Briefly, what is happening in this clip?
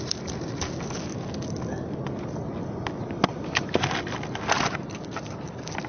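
Steady rush of small waves on a beach, with many sharp crackles and clicks scattered through it.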